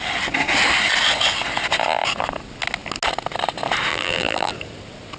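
Rustling and scraping of a nylon down sleeping bag being handled, with a few sharp clicks about three seconds in, then it goes quiet near the end.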